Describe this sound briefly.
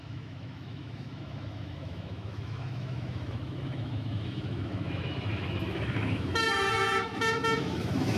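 ZCU-30 diesel locomotive approaching with its engine rumble building.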